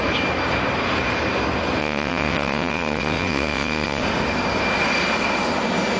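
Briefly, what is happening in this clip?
Boeing C-17 Globemaster III's four Pratt & Whitney F117 turbofan engines running loud as the transport jet flies a low pass overhead, a steady high whine riding over the rushing jet noise.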